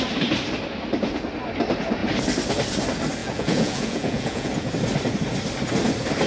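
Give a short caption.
Awam Express passenger train running fast, heard from a coach window: a steady, loud rumble of steel wheels on rail with continual clickety-clack.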